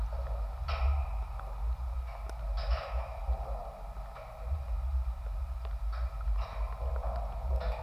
Utena, Lithuania, metallic football gates
light rain. contact microphones placed on metallic football gates on kids playground
2 July, ~17:00